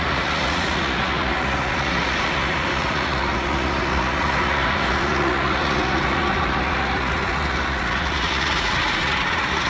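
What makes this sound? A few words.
jet engine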